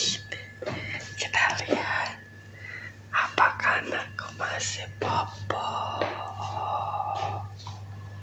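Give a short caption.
A person whispering in short, broken bursts, over a faint steady low hum.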